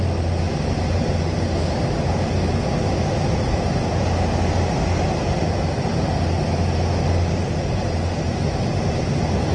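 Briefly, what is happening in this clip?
Diesel locomotive engines running at a depot, a steady low rumble that wavers slightly in strength.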